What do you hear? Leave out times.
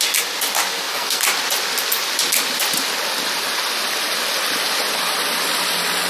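Shallow mountain stream rushing over stones and logs, a steady hiss of water.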